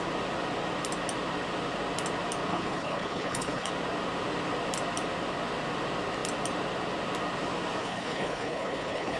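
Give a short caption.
A 1990s Holmes ceramic space heater running on high heat: its fan blows a steady rush of air over a constant low motor hum.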